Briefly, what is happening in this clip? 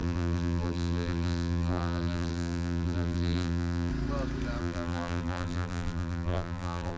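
A steady low engine drone running without change, with faint voices of people talking in the background.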